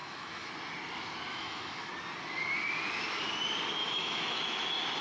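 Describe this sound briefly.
Jet aircraft engines in three stretches. First the distant roar of an airliner taking off.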